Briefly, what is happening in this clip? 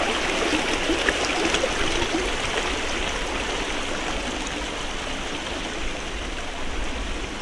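Shallow, rocky forest stream, its water running steadily over and between stones in small riffles.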